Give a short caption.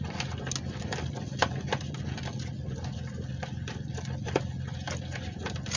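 Fishing handline being hauled in hand over hand from a small wooden outrigger boat: scattered clicks, light knocks and drips over a steady low hum.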